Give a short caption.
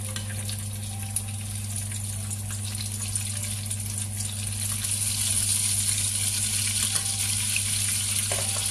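Potato-corn cheese dumplings sizzling steadily in hot oil in a small frying pan.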